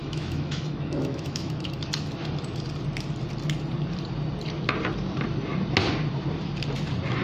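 A clear plastic bag of food crinkling and clicking as fingers pick through it, with a few sharper crackles about five and six seconds in, over a steady low hum.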